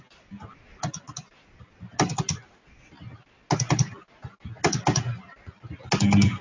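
Computer keyboard typing in about seven short bursts of rapid keystrokes, with brief pauses between them, as code text is edited.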